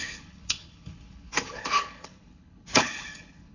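Metal tongs clicking against a stainless steel frying pan as seasoned swordfish medallions are turned, a handful of sharp, ringing clicks at uneven spacing, the loudest about two and a half seconds in, over a faint sizzle of the fish frying in olive oil.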